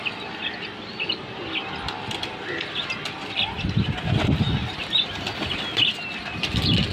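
Pigeons' wings flapping as they take off and fly, loudest in bursts about halfway through and near the end, with short bird chirps in the background.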